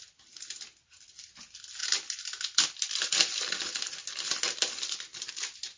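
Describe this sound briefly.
Thin plastic shrink wrap being torn and crumpled by hand.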